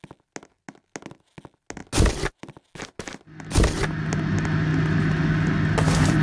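Scattered clicks and two sharp knocks, then a steady hum with a low tone starts about three seconds in and keeps going.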